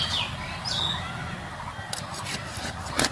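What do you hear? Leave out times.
Raw chicken being cut on a bonti, a fixed upright curved blade.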